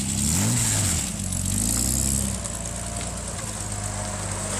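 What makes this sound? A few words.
trike engine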